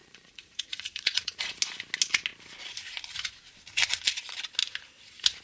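Foil wrapper of a roll of 120 film being torn open and crinkled by hand: a run of irregular crackles and rustles.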